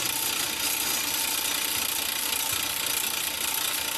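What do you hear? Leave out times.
South Bend 9-inch metal lathe running steadily under power, a constant machine noise with a thin steady tone through it.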